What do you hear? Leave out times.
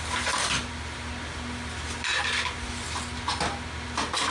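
Several light metallic clinks and clatters, about seven of them, as metal gear is handled at a welding setup, over a steady low machine hum.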